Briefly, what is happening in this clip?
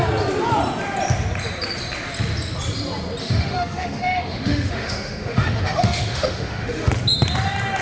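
A basketball bouncing on a hardwood gym floor during live play, with repeated sharp bounces, brief high sneaker squeaks and players' voices ringing in the gymnasium.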